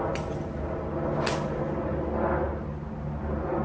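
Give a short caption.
A golf iron striking the ball from the rough.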